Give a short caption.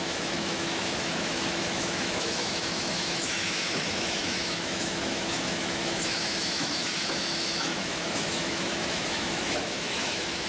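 Automatic cartoning machine running continuously.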